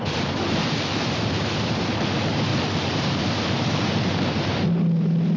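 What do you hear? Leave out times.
Boat running at speed.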